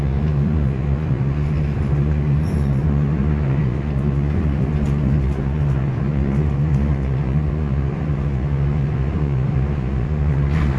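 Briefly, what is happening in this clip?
Steady rumble of a moving V/Line regional passenger train, heard inside the carriage.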